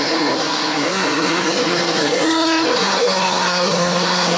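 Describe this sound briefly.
Pulling truck's engine at high revs under load as it drags a weight-transfer sled.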